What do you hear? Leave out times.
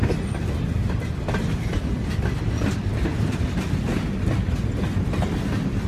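Freight train cars rolling past close by: a steady low rumble of steel wheels on the rail with clickety-clack over the joints.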